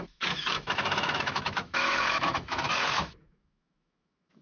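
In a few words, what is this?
rain gutter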